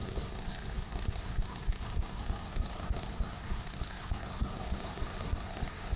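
A faint whine from a Freewing F-15 electric ducted fan jet flying overhead, its pitch gliding slightly, under a louder steady low thumping at about three beats a second.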